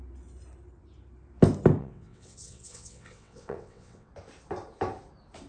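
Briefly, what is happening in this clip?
Kitchen handling sounds.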